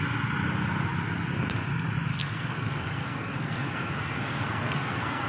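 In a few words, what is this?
traffic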